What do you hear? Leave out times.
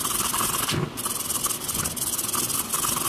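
Hand wire brush scrubbing a small aluminum part.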